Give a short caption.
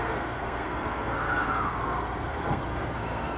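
Osaka Metro 25 series subway train running through a tunnel, heard from inside the car.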